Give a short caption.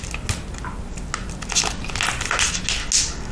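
Wrapper of a Magnum Double Chocolate bar being torn and peeled open by hand, crinkling in irregular sharp crackles, a few louder than the rest.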